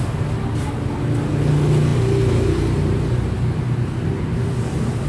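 Steady low hum of running kitchen machinery, swelling slightly in the middle, with one sharp click near the end.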